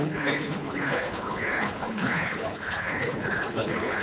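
A crow cawing over and over, a little under two caws a second, over low background voices.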